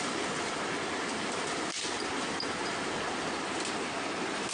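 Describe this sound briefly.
Shallow river flowing over rocks: a steady rushing of water.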